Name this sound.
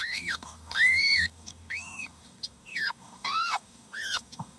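puppy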